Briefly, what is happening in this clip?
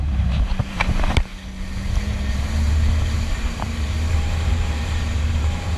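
Yamaha jet ski engine running steadily under way, with water rushing and wind on the microphone.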